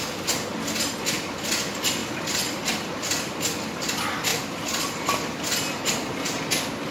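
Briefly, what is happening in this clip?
Green parakeet's beak pecking at a small fruit in a metal plate: quick irregular taps and clicks of beak on metal.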